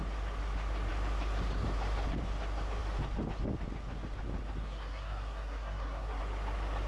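Steam-hauled train pulling away, the locomotive working hard under black smoke and the carriage wheels clattering unevenly over pointwork.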